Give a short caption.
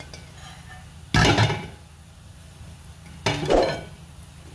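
Clanks and clinks of an aluminium steamer pot and its lid being handled.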